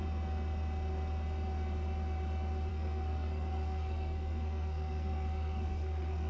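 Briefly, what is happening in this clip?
Engine of a sidewalk snow-clearing machine running steadily, heard from inside its cab, with a steady whine over the low drone.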